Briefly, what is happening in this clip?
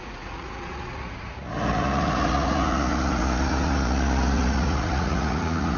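Diesel engines of heavy machines running, in three shots cut together.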